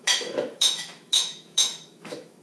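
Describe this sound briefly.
A utensil tapping and scraping against a bowl as butter is knocked off it into a mixing bowl.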